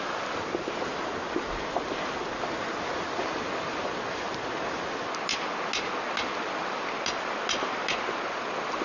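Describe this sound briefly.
Steady rush of a flowing river.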